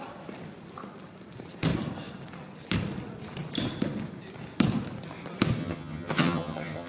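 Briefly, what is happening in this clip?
Basketball game on a wooden gym floor: the ball bouncing and dribbling in frequent short thuds, with players' footsteps and voices calling out.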